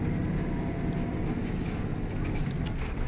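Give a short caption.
Mercedes-Benz Citaro city bus's rear-mounted engine idling steadily, a low rumble.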